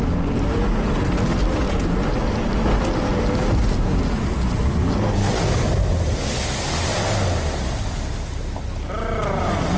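Sherp amphibious ATV's diesel engine running steadily as the vehicle drives off the bank into a river, with a loud rush of splashing water from about five and a half seconds in as its big tyres plough through.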